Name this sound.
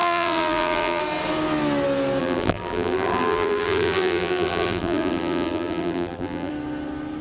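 motorcycle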